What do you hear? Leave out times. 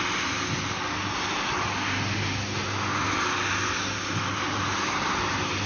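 Single-disc rotary floor scrubber running on a wet, soapy rug: a steady motor hum under a swishing wash of the brush working water and foam through the pile.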